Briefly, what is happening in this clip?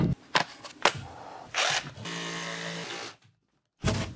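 Electric saw cutting an OSB panel.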